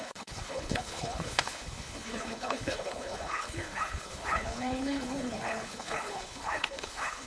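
A dog barking repeatedly over people talking in the background, the barks coming in a quick run through the second half.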